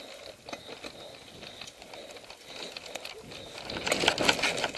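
Mountain bike rolling down a dirt forest trail: tyres crunching over dirt and the bike rattling, with scattered light ticks. It gets louder and rougher about four seconds in.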